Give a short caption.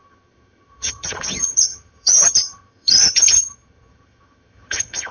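Orange-headed thrush (anis merah) singing.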